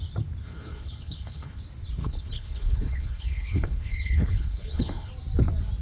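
Small birds chirping now and then, with irregular footsteps knocking on wooden decking over a low rumble.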